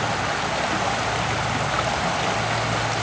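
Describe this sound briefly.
Shallow rocky river running over stones and through small riffles, a steady rush of water.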